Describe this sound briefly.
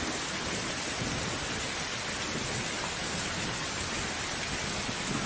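Heavy rain pouring steadily, with a low rumble of thunder rising and falling under it.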